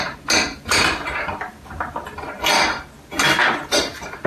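Bolt, spacer and brackets clinking and knocking against each other and the float as a half-inch bolt is pushed up through and fitted. A handful of sharp clicks, the loudest about two and a half seconds in.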